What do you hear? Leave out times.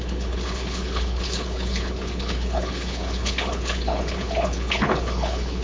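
A wooden spoon stirring a thick mix of condensed milk and dark chocolate chips in a cast-iron pot, with irregular scrapes and knocks against the pot, over a steady low hum.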